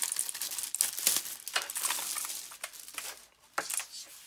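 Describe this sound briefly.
Plastic packaging crinkling and rustling as it is handled, mixed with scattered sharp clicks and light knocks.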